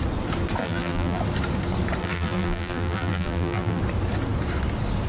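Scattered light clicks and scrapes of hands threading a thin wire through a piece of driftwood, over a steady low background rumble.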